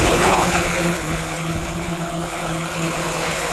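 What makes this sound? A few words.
drone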